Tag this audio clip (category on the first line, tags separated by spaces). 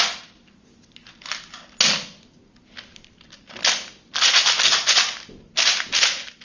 Sound effects > Objects / House appliances
thumb-tacks rattling tub pins plastic-tub rattle shake thumbtacks shaking drawing-pins stationery small-items